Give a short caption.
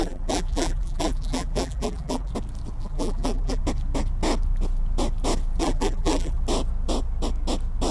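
Hedgehog snuffling.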